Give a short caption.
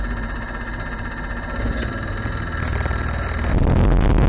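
Go-kart's small engine idling steadily while stopped.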